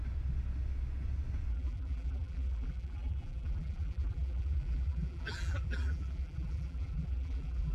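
Steady low rumble of a car driving on a snow-covered road, heard from inside the cabin. About five seconds in, two brief sharp noises half a second apart stand out above it.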